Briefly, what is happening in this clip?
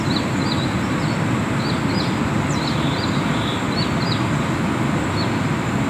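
Small birds chirping in many short, high calls, some sweeping downward, scattered all through over a steady rushing background noise.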